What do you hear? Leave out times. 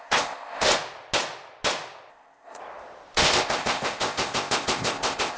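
Romanian SAR-1 AK-47 semi-automatic rifle in 7.62x39 firing outdoors.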